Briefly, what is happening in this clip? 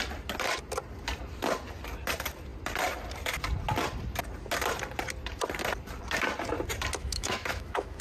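Skateboards on a concrete skatepark: a steady low rumble of wheels rolling, broken by frequent, irregular sharp clacks and knocks of boards and trucks hitting the ground.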